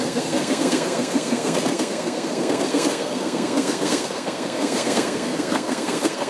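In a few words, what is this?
freight train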